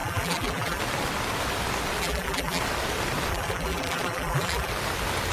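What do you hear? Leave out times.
Steady rain falling on wet pavement and street, a continuous hiss.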